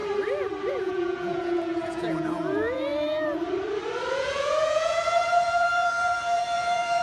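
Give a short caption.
Fire truck siren holding a steady note.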